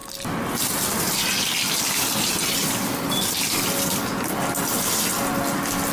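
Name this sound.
pouring water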